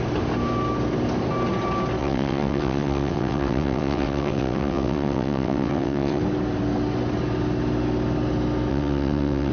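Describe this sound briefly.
Hitachi excavator's engine running steadily, heard from inside the cab while the arm and bucket dig soil.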